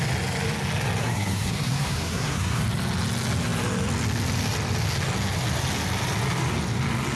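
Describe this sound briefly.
Engines of a field of demolition derby cars running and revving together in a loud, steady din, with revs rising now and then.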